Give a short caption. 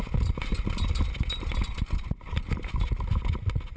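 Downhill mountain bike rattling over a rough dirt and gravel trail, with a dense run of sharp knocks and clatter from the bumps.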